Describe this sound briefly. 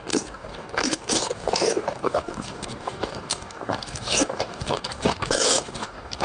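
Close-miked eating sounds of a person biting and chewing braised pork knuckle: a rapid run of short clicks and mouth smacks.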